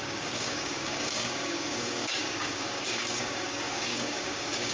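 Small 110-volt stick welder sputtering in short, irregular crackles as the rod is struck against a thin, rusted exhaust pipe, the arc catching only for moments and not holding, over a low steady hum. The sharpest crackle comes a little past two seconds in.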